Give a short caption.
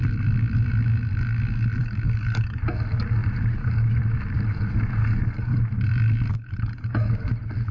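Mountain bike rolling fast over a forest trail: a steady low rumble of tyres on dirt and wind on the action-camera microphone, with scattered sharp clicks and rattles of the bike over bumps.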